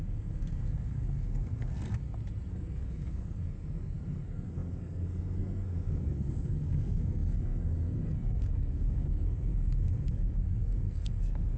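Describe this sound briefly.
Car driving, heard from inside the cabin: a steady low rumble of engine and tyres.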